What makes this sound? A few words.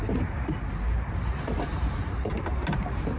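intake hose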